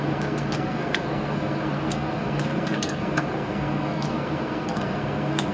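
Scattered light metallic clicks and taps of small hand tools and the compressor's metal head being handled while a set screw is tightened, over a steady low hum.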